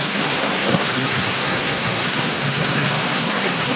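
Steady rushing noise of moving water with a faint low hum underneath.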